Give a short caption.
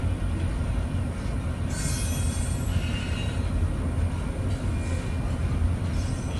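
Covered hopper cars of a freight train rolling past: a steady low rumble and rattle of steel wheels on the rails, broken by several bursts of high-pitched wheel squeal.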